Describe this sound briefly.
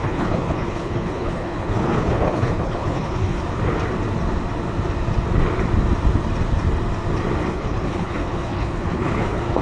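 Distant fireworks crackling faintly over a steady low rumble.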